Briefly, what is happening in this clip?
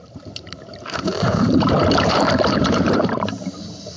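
Scuba divers' regulators venting exhaled air, heard underwater.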